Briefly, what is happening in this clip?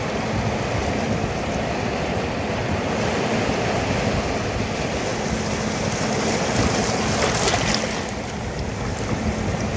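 Small waves of surf washing in over coral rocks at the water's edge, a continuous rush of water.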